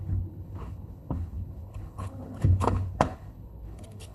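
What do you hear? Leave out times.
Kitchen knife cutting raw carrots into pieces on a cutting board, with several sharp knocks as the blade meets the board.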